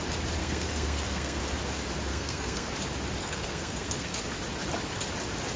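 Heavy rain pouring down in a downpour: a steady hiss, dotted with the sharp ticks of individual drops striking nearby surfaces.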